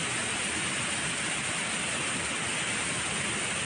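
Wide curtain waterfall pouring over a rock ledge into a pool: a steady, unbroken rush of falling water.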